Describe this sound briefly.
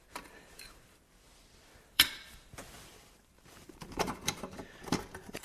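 Scattered metal clicks and clatters as the sheet-metal housing of a vintage Rotax snowmobile engine is worked loose by hand.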